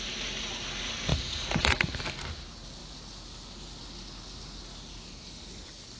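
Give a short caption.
Heavy rain pouring down, a steady hiss.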